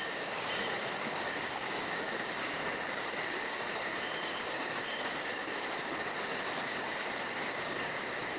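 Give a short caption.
A steady insect chorus, like crickets.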